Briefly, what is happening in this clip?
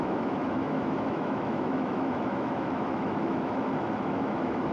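Industrial rack-conveyor dishwasher running steadily: a constant loud rushing noise with a low hum underneath.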